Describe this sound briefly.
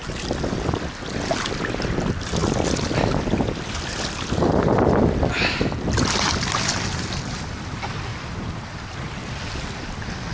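Shallow sea water sloshing and splashing around the legs and hands of someone releasing a large redfish, with wind buffeting the microphone in irregular gusts.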